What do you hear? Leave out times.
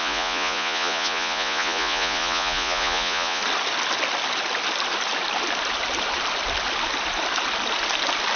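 Shallow rocky stream running over stones: a steady rush of water.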